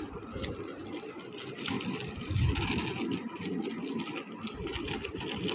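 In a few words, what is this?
plastic bag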